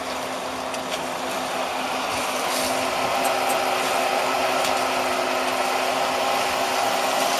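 A steady low mechanical hum under a rushing noise that swells from about one and a half seconds in and eases near the end.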